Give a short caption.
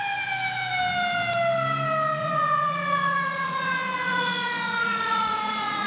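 A fire engine's siren winding slowly down in long falling wails.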